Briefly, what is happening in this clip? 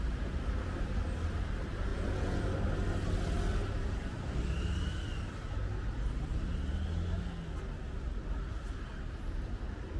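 City street traffic: cars running and passing over a steady low rumble.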